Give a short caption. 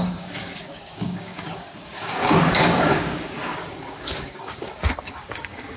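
Metal clanking and knocking: a run of sharp metallic strikes with a ringing tone, thinning out to scattered knocks.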